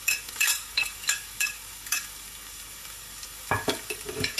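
A plastic scoop tapped against the rim of a metal cooking pot to knock spices off it: sharp, ringing clicks about three a second that stop about two seconds in. Near the end come a few duller knocks and scrapes.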